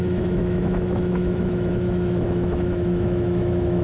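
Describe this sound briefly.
Outboard motor running steadily at speed, pushing a small aluminum fishing boat across open water, with wind buffeting the microphone.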